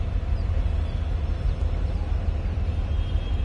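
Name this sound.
freight train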